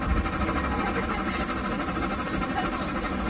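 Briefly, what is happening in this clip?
Steady running noise of a steam yacht's vee-twin, non-condensing steam engine, its exhaust blowing up the funnel, heard on deck while the boat is underway.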